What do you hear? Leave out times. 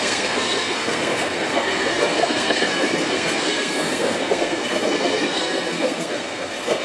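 Passenger train coaches passing close, wheels clacking over the rail joints, the rumble fading as the train moves away.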